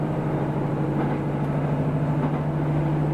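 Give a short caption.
Diesel engine of a JR Central KiHa 75 railcar (American Cummins-built) running as the train moves, a steady drone over the rumble of the wheels, heard from inside the carriage.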